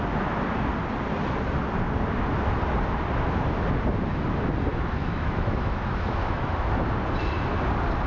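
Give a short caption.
Steady running noise of a vehicle in motion.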